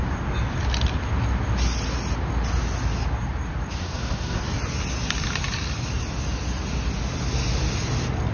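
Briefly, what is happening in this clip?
Aerosol spray paint can spraying in long hissing bursts that stop and start again several times.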